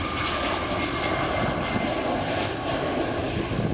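Engines of a Delta Boeing 757 jetliner running at takeoff power as it lifts off and climbs away: a steady, loud roar with a faint high whine above it.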